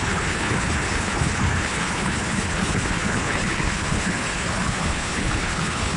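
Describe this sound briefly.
Steady rushing of a small stream tumbling over boulders, with a low rumble of wind on the microphone underneath.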